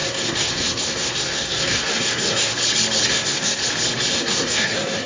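A Scotch-Brite abrasive pad, wet with degreaser, scrubbing back and forth over an AR-15 buttstock in quick, even strokes of about five a second. The part is being degreased before coating.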